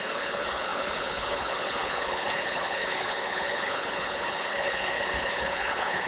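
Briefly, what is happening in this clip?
Handheld hair dryer blowing steadily, spreading wet acrylic paint across a canvas.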